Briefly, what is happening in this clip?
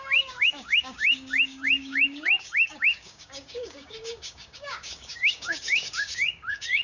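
A bird calling.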